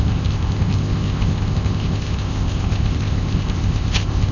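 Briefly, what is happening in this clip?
Steady rumble inside a car's cabin while it drives on a rain-soaked freeway: tyre and road noise on the wet pavement, with rain on the windshield.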